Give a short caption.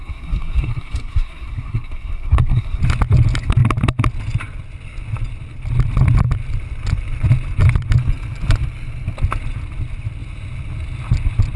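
Mountain bike rolling fast downhill over a rough dirt trail: a steady low rumble from the tyres with sharp knocks and rattles from the frame and parts whenever it hits bumps, loudest in short clusters.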